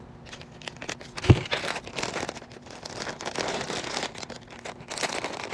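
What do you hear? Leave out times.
Plastic packaging crinkling and rustling in irregular bursts as a poly bubble mailer and clear cellophane candy bags are handled, broken by a few abrupt cut-offs.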